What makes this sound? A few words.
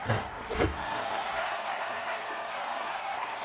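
stomping, crowd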